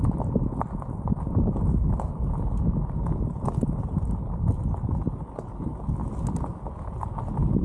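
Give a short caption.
E-bike tyres crunching and rattling over a loose gravel road in a continuous, rough rumble.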